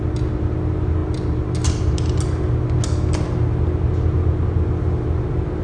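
Steady low hum inside a stalled freight elevator car, with about eight light clicks in the first three and a half seconds as buttons on the car operating panel are pressed. The car does not respond.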